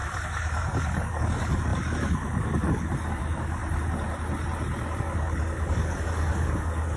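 Scania S650's 16-litre V8 diesel idling steadily.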